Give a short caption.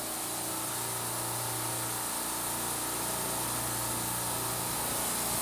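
Refrigeration vacuum pump running steadily as it pulls a vacuum on a refrigeration circuit.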